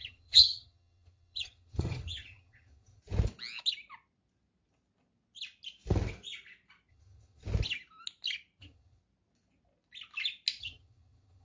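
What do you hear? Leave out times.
Budgerigars chirping and warbling in short, scattered bursts, some notes gliding in pitch. About eight sharp low thumps are mixed in.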